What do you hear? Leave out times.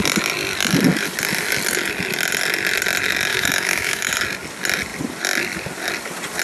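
Hand-cranked smoke blower being turned: a steady whirring hiss with irregular clicking from its gears, driving smoke into a rat burrow.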